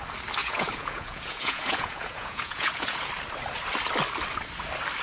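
Rustling and sloshing of feet pushing through dense water hyacinth in shallow water, a run of irregular crackles and splashes.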